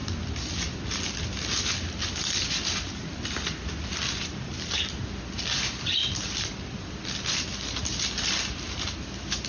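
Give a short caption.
Thin Bible pages being leafed through by hand: faint, irregular rustles and flicks of paper as pages are turned one after another.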